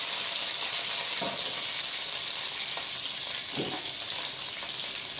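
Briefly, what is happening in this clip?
Hot oil in a black cooking pot: a few utensil knocks.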